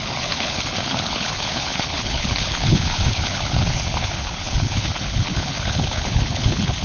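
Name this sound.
grass fire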